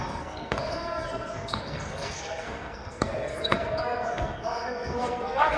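Live game sound in an echoing gymnasium: a basketball bouncing on the court floor in sharp knocks, with short high squeaks and players' voices. A loud shout comes near the end.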